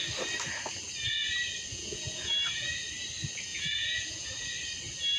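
Night insects, crickets among them, chirring steadily, with a short higher call repeating four times, about every second and a half.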